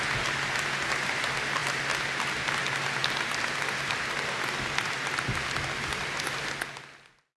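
Audience applauding, a dense steady clatter of many hands that fades out near the end.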